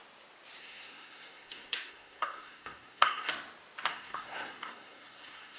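Gloved hands handling a rusty die-cast Volkswagen model car: faint rubbing and scattered small metallic clicks and taps as it is turned over, with the sharpest click about two and a half seconds in.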